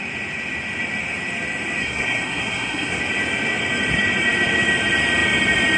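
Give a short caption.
A train approaching, growing steadily louder, with a high steady whine over its running noise.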